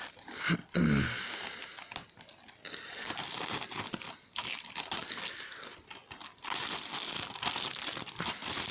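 Cellophane shrink-wrap being torn and peeled off a DVD case, crinkling in several bursts, then crumpled in the hand. A short downward-gliding sound comes about a second in.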